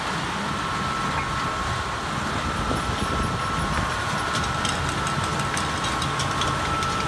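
Log flume machinery running: the water pumps and lift conveyor make a steady hum with a steady high whine over rushing water. Light rapid clicking joins from about halfway through.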